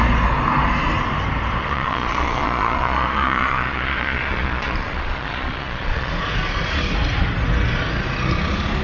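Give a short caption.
City street traffic: cars driving past and turning through an intersection on wet asphalt.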